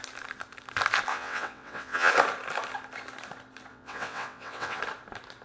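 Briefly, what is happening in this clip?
Wrapper of a 2012-13 Panini Rookie Anthology hockey card pack crinkling as it is opened and the cards are pulled out.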